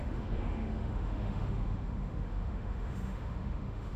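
City traffic noise: a steady low rumble of passing road vehicles, with faint voices of passers-by about the first half second.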